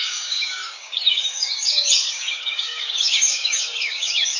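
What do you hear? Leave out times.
A dense chorus of many small songbirds chirping and twittering, high-pitched and overlapping without a break.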